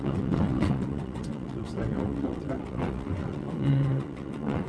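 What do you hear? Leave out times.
Volvo diesel engine of a rebuilt Y1 railcar running steadily as heard in the driver's cab, with wheels clicking over rail joints and points.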